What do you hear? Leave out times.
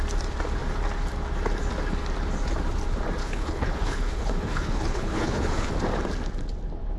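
Jeep Cherokee Trailhawk heard from inside the cab, driving over a rough gravel and rock dirt road: a steady deep rumble of engine and tyres with a constant hum, and scattered clicks and knocks from the rough surface.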